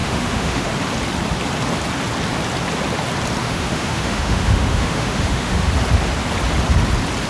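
Highland river water rushing steadily, with irregular low rumbles rising and falling beneath the rush.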